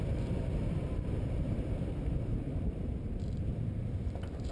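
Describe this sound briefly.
Steady low rumble of a vehicle rolling over the road, picked up by a camera mounted on it, with a few short rattles and knocks.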